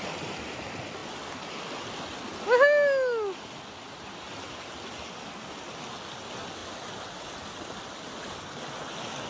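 Fast mountain stream rushing steadily, running high with snowmelt. About three seconds in, a person's short cry, rising then falling in pitch, rings out over it.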